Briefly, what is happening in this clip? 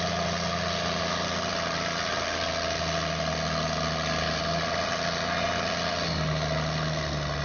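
Case IH 1455 XL tractor's six-cylinder turbo diesel running at full throttle while pulling a weight-transfer sled down the pulling track. The engine note holds steady.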